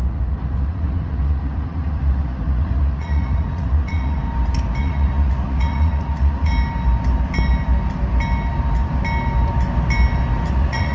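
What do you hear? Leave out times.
Norfolk Southern freight train approaching and passing, led by GE diesel-electric locomotives NS 4117 (AC44C6M) and NS 8109 (ES44AC). The engines' rumble grows steadily louder as the train comes close.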